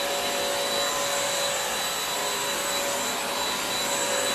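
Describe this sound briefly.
Bissell CrossWave wet-dry mop vac running steadily over a tile floor, its motor giving a constant whine over the rush of suction, with a couple of brief knocks.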